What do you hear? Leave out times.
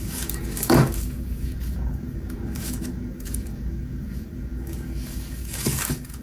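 Cardboard box opened and a bundle of bungee cords with hooks and paper tags unpacked by hand: stretches of rustling and crinkling of cardboard and paper.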